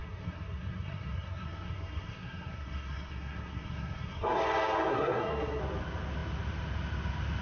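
Diesel locomotive air horn sounding one blast about halfway through, starting sharply and fading after about a second. A steady low rumble from the approaching train runs underneath.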